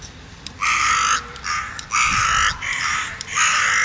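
Carrion crow cawing: a run of about five caws, each about half a second long, beginning about a second in.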